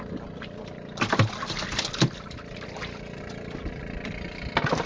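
Water sloshing against a small wooden fishing boat while a longline is hauled in by hand, with three short, sharp bursts of noise, the loudest about two seconds in.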